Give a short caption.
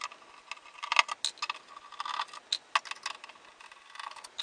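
Phillips screwdriver backing small screws out of a turntable's plastic bottom cover: irregular small clicks and ticks, with the little metal screws rattling as they are dropped into a cup.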